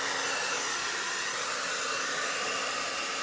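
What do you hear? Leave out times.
Hair dryer blowing on high: a steady rushing with a faint motor hum, growing slightly louder.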